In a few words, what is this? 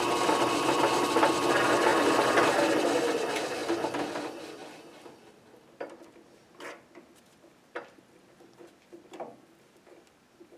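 metal lathe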